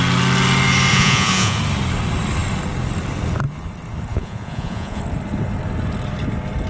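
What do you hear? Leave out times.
Paramotor engines running.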